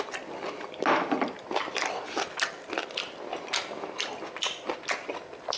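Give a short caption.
A person chewing a mouthful of jjapagetti (black-bean instant noodles), with wet mouth clicks and smacks.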